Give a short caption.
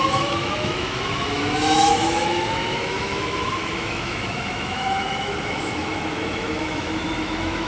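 Alstom X'Trapolis electric suburban train pulling away from the platform: its traction motors give several whining tones that climb steadily in pitch as it gathers speed, over the rumble of the train running.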